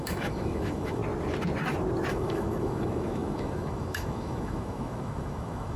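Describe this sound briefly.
A few faint sharp clicks of needle-nose pliers crimping and twisting enamelled copper wire ends together on a Model A Ford horn's field coil.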